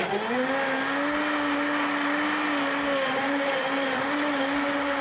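Countertop blender motor running at full speed, puréeing chopped fruit into a smoothie. A steady whine dips briefly in pitch just after the start as the blades catch the fruit, then holds steady.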